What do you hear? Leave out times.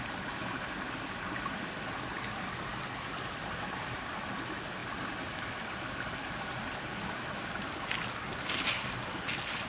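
Stream water running steadily.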